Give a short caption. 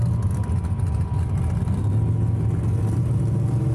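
1969 Chevrolet Camaro Z28's 302 small-block V8 idling steadily with a deep, even hum, loud close to the car.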